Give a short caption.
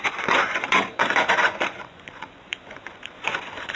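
Clear plastic blister packaging being handled and pried open, crinkling and crackling with many sharp clicks and snaps in two long spells, with a short lull between.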